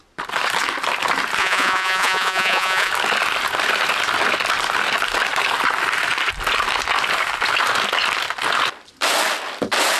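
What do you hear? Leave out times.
Dried beans and grains rattling on a woven bamboo winnowing tray as it is shaken in long dense stretches, broken by separate sharp swishes of tossing.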